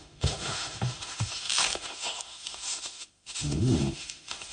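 Handling noise from a plastic jewelry bag: a few short, sharp crinkling and tearing sounds, the loudest about two seconds in. A man gives a short hum near the end.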